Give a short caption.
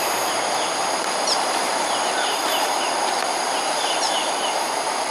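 Outdoor ambience: a steady, high insect drone over an even background hum, with small birds chirping on and off.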